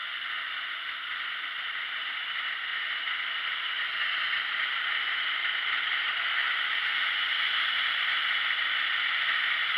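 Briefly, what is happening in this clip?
Steady rush of wind and running noise from a motorcycle riding along a road, picked up by a camera mounted on the bike.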